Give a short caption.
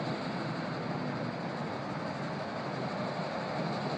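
Mount Washington Cog Railway steam train coming down the mountain.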